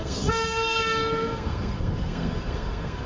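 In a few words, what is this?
train horn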